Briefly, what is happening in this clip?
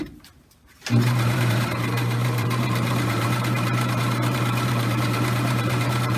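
Domestic electric sewing machine stitching a long straight seam through two layers of cotton fabric: two or three short starts.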